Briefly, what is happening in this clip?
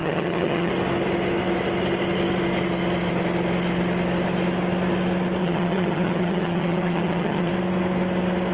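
Sakpattana KM-D No.2 combine harvester, powered by a 220 hp turbo diesel, running steadily under load as it cuts and threshes rice. The sound is an even, loud machine drone with a deep hum and a thin high whine over it.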